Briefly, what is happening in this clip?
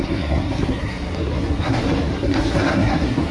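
Seibu 2000-series electric train running along the track, heard from inside the driver's cab. A steady rumble is broken by irregular clacks as the wheels cross rail joints and points.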